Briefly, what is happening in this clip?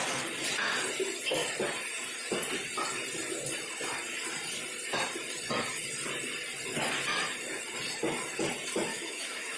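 Kitchen clatter: scattered clinks and knocks of utensils and dishes.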